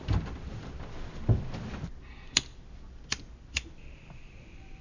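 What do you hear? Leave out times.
Muffled thumps and rustling of someone moving.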